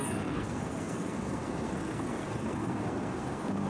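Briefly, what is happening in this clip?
City street traffic: a steady wash of car and bus engines and tyre noise, which steps abruptly louder and quieter several times as the recording cuts between spots along the road.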